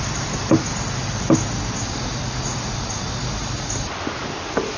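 High, steady insect chirping outdoors, with a low hum under it. Two sharp knocks come about a half and one and a half seconds in. The chirping and hum cut off suddenly about four seconds in, leaving a few faint taps.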